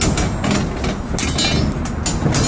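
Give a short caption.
Steel rebar and tie wire clinking and rattling as bars are tied by hand with pliers: a quick, irregular string of metallic clicks and clatters over a steady low background noise.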